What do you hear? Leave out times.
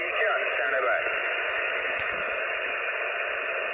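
Single-sideband voice traffic on the 11-metre band at 27.540 MHz, received on an Icom IC-706MKIIG transceiver and played through its speaker: narrow, tinny speech over a steady hiss of static.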